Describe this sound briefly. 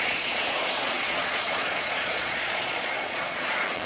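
Homemade turbojet engine on a drag-racing go-kart running loud and steady: a high turbine whine over a rushing jet roar.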